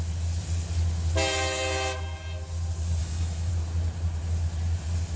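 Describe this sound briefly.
Freight cars of a Union Pacific manifest train rolling past on the rails with a steady low rumble.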